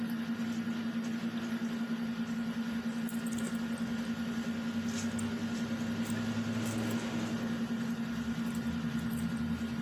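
Steady hum of a running window-type air conditioner: an even low drone with a faint steady whine above it, and a few faint light clicks.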